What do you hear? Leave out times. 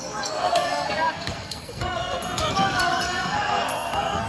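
A basketball being dribbled on a hardwood gym floor, with sneakers squeaking as players run and cut, under the voices of players and spectators calling out.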